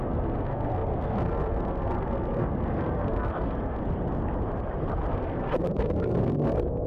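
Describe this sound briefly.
Rushing, splashing surf water and wind buffeting the microphone of an action camera mounted on a surfboard as the surfer rides a breaking wave.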